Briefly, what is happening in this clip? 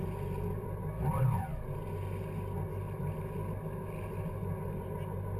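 Yamaha jet ski engine running steadily while underway.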